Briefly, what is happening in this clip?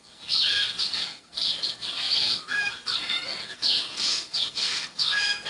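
Small birds chirping: a near-continuous run of short, high chirps with brief pauses between runs.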